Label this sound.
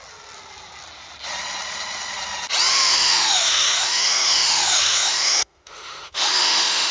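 cordless drill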